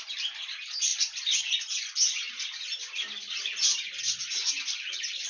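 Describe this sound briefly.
Many budgerigars chattering at once: a dense, unbroken mass of short high chirps.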